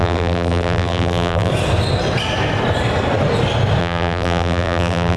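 Basketball game sounds: a ball bouncing on the hardwood court and sneakers squeaking in several short, high squeaks as players move.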